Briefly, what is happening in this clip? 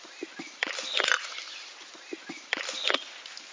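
Scattered clinks and knocks from cooking at a large aluminium pot of boiling water over a wood fire: the metal lid is lifted off and salt is tipped into the water.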